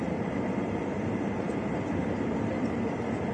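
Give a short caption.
Airliner cabin noise in flight: the jet engines and rushing air make a steady, even drone, with a faint steady whine above it.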